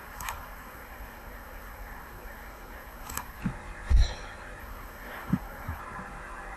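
Two faint, sharp computer mouse-button clicks, then a louder dull thump about four seconds in, followed by a few softer knocks.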